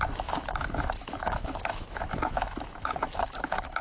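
Footsteps swishing through grass at a walking pace, with carried gear clicking and rattling in a quick, irregular patter.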